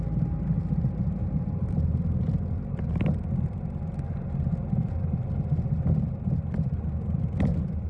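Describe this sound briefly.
Inside a moving city bus: a steady low rumble of engine and road noise.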